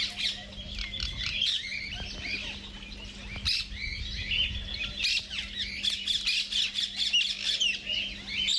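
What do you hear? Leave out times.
A flock of Indian ringneck parakeets screeching in an aviary: a constant run of sharp, shrill calls.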